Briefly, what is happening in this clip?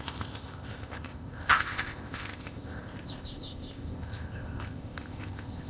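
Small birds chirping faintly, short high calls repeating throughout over a low steady background rumble.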